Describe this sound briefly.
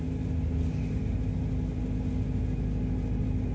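MAZ-226 bus heard from inside the cabin while driving at a steady speed: its engine runs on an even note over low road rumble.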